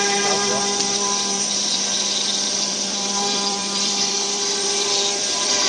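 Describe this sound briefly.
CNC router spindle running with an end mill cutting into a wooden door blank: a steady whine under the hiss of the cut.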